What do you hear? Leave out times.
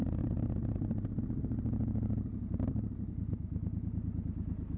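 Triumph Scrambler motorcycle engine running under way.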